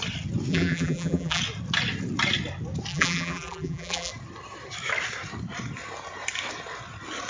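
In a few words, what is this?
footsteps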